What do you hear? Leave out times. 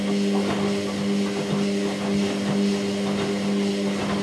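Front-loading washing machine mid-wash: a steady motor hum under irregular sloshing as the drum tumbles a load of wet microfibre towels.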